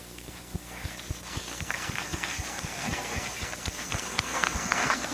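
Footsteps on grass, soft low thumps at a steady pace of about three a second. From about a second in, a growing rustling hiss with small clicks joins them.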